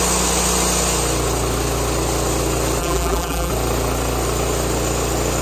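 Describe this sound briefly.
Portable band sawmill running as it is pushed through upright poplar log rounds, cutting thin cross-section slices.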